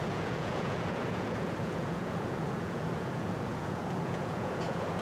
Marks Tey, Colchester, Essex, UK - Wind and Traffic
Recorded around 2am on a bridge over railway tracks. Stereo recording, best listened with headphones.